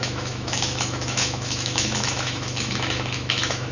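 Plastic packaging rustling and crinkling in irregular bursts, with a sharp click about two seconds in.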